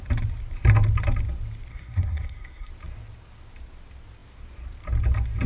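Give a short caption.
Single scull under way on calm water.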